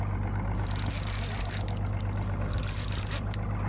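A boat engine runs at idle, a steady low hum, while a fishing reel is cranked to bring a hooked fish up. The reel's whirring and clicking comes in spells over the hum.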